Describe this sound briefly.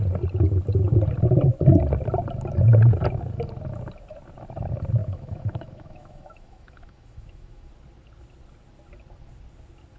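Underwater water noise against the camera in several long rumbling bursts.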